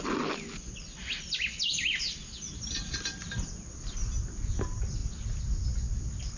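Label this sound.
bird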